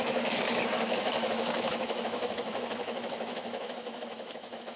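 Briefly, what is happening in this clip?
Narrow-gauge Double Fairlie steam locomotive working hard, heard through an open carriage window close behind it: a steady loud rush of exhaust and wheels on rail.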